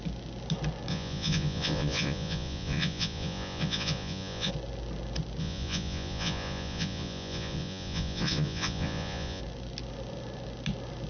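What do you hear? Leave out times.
Dial rings of a Schwinn comb-type combination bike lock clicking faintly and irregularly as they are turned one position at a time with the lock held under tension.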